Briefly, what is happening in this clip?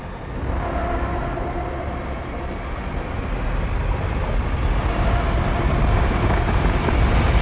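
Heavy engine noise of a speeding convoy, a big truck with motorcycles around it, in a film-trailer sound mix, growing steadily louder, with a few held tones coming and going over it.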